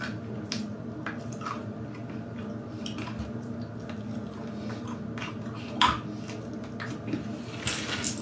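A person chewing a snack close to the microphone, with scattered small mouth clicks and a louder knock about five and a half seconds in, over a steady low hum.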